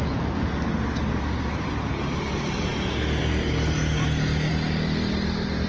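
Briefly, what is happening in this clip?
Road traffic going by: several cars passing one after another over a steady low rumble, swelling and fading as each goes past.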